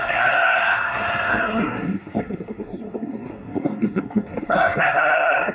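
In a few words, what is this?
rooster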